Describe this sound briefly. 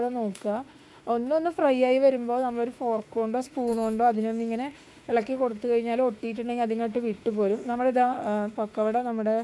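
A voice talking almost without pause, over the sizzle of pakoda deep-frying in oil.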